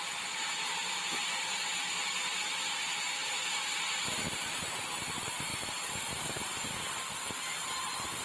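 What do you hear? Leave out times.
Stationary sawmill saw running and cutting bengkirai hardwood timber into beams, a steady hissing machine noise.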